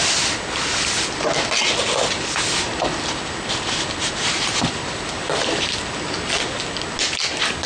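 Scattered faint clicks and short scrapes over a steady hiss, about seven small sounds spread across the stretch.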